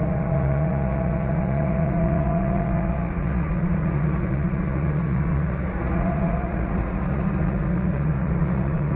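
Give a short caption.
Lotus Elise 111R's Toyota 2ZZ-GE four-cylinder engine with a Larini Stage 2 exhaust, pulling hard at track speed and heard from on board the car.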